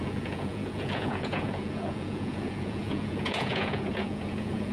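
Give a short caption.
Manitou TLB 844 X4 backhoe loader's diesel engine running steadily under hydraulic load.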